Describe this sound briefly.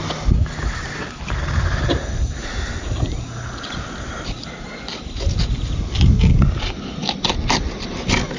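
Fillet knife scraping and slicing along a flounder's bones on a wooden cutting board, with irregular bumps and handling noise.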